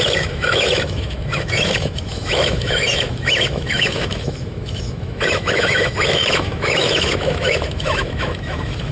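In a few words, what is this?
RC car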